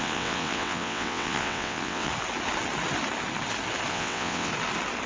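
River in flood rushing steadily, its fast brown floodwater giving a continuous rushing noise. The sound fades out sharply near the end.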